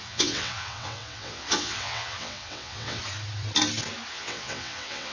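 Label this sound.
stir-frying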